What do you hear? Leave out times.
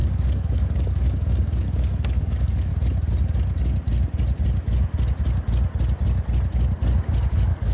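1949 Allard's engine running under way, heard from the open cockpit with wind and road noise.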